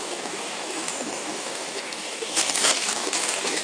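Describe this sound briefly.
Shallow stream of water trickling over stones, a steady flowing noise.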